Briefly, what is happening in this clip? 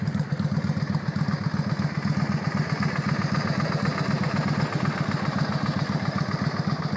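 Yamaha V Star 650's carbureted 649cc V-twin running at a steady idle through Vance & Hines slash-cut exhaust pipes.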